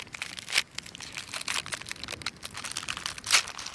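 Plastic snack-pie wrapper crinkling and crackling close to the microphone in irregular bursts, loudest about a second in and again near the end.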